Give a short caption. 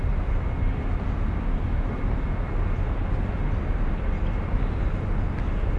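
Wind buffeting a small camera microphone: a steady low rumble that flutters rapidly in level.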